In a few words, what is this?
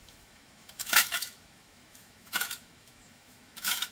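shovel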